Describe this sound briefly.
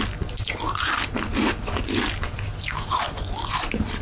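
Close-miked chewing and biting of a chocolate brownie: an irregular run of short mouth clicks and soft crunches, over a faint low hum.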